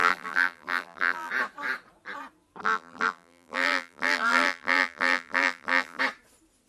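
A duck quacking over and over, in quick runs of short quacks, about three or four a second, with brief pauses between the runs.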